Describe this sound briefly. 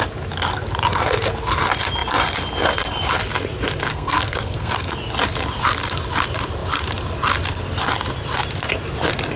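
Close-miked crunchy biting and chewing of a candy stick coated in rainbow sprinkles, with many sharp irregular crackles throughout.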